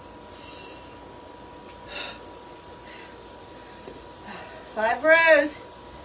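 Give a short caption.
A woman breathing hard between kettlebell reps.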